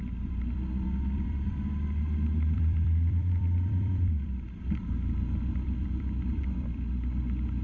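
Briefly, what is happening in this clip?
Motorcycle engine running under way, with a steady low rumble.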